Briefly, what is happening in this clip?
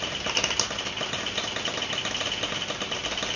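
HO-scale model trains running on an analogue layout: a steady mechanical whir with a faint whine and many quick clicks, as from wheels passing over rail joints.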